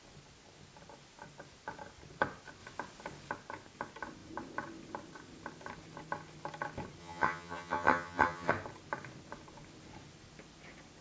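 Hand screwdriver driving small screws into the wooden footrest of a spinning wheel: a run of quick, irregular clicks, several a second, that build to the loudest ones about seven and a half to eight and a half seconds in and stop shortly before the end.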